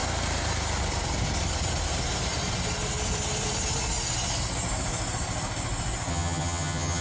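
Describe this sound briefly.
Portable band sawmill running and cutting a log: a steady engine drone with the hiss of the band blade in the wood.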